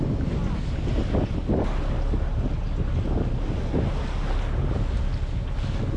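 Strong wind buffeting the microphone in a steady low rumble, over the wash of choppy sea against a boat's hull.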